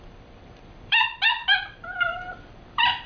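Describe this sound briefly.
Jack Russell terrier puppy barking at its own reflection in a mirror.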